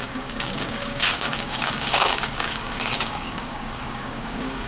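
Baseball trading cards being flicked through by hand: a run of short rustling flicks for about three seconds, loudest around the middle, then it goes quieter.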